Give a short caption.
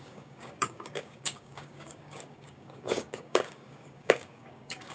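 Close-miked crunching and chewing of raw long beans and other raw vegetables: sharp, crisp bites at irregular intervals, with wetter chewing between them.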